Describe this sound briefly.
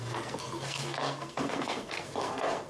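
Rustling and light knocks from a cloth tote bag being handled and books being pulled out of it and set down on a desk.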